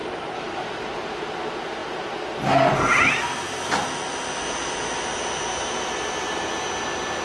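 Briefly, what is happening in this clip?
Okuma LB-15 CNC lathe running with a steady mechanical hum.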